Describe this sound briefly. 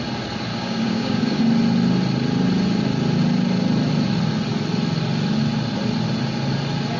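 Optical lens hand-edger motor running steadily with its grinding wheel spinning.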